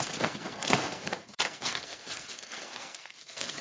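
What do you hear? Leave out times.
Scattered steps and light knocks.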